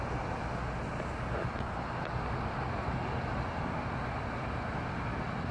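Steady background noise of distant road traffic, a low even rumble and hiss, with a couple of faint clicks about one and a half seconds in.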